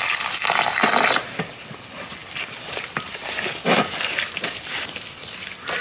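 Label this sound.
pouring water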